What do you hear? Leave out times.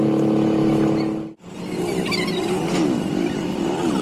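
Engine running at a steady speed, broken by abrupt cuts.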